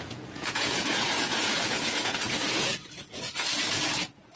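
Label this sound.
plastic film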